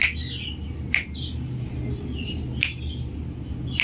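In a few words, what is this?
parakeet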